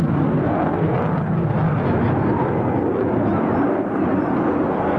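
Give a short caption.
Military jet fighter flying overhead in a display, its engine noise a loud, steady rush.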